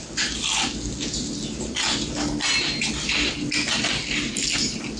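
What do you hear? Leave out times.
A person chewing fried fish and coleslaw, faint, with scattered soft irregular clicks and crunches.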